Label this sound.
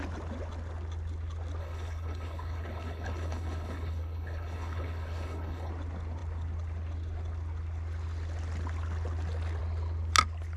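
fishing reel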